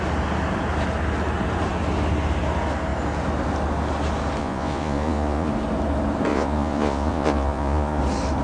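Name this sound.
background noise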